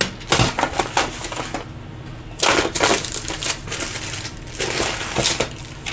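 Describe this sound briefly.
Foil wrapper of a trading-card pack crinkling as it is handled and pressed on the table, in irregular crackles.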